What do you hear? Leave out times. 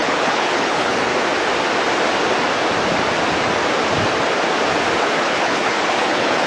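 Mountain stream running: a steady, even rush of water.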